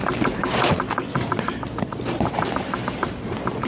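A quick run of light clicks and taps from handling shrink-wrapped trading-card boxes in their mailer. The clicks come fast at first, then thin out and fade, with one sharper tap about halfway through.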